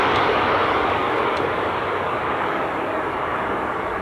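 Twin-engine jet airliner on landing approach passing low overhead, its engine noise fading steadily as it moves away toward the runway.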